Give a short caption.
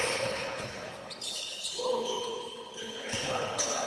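A basketball bouncing on a gym floor during play, with players' shouts, all echoing in a large hall.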